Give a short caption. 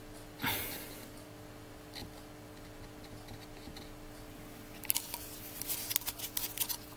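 Small clicks and taps from handling a plastic sealant syringe at a workbench.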